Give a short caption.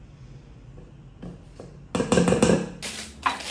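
Kitchen handling noises: a stainless steel mixing bowl knocking and scraping as chocolate filling is scooped out of it into a plastic piping bag, with plastic rustling.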